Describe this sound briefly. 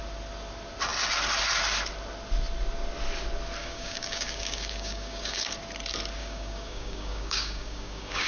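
Crisp rustling and crunching as granola and coconut flakes are handled over a bowl of yogurt, with a few sharp clicks.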